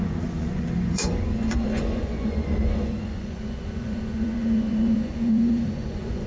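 A single sharp click about a second in, from a dashboard switch flicked inside a stripped-out MG Midget race car, over a steady low hum that swells a little near the end.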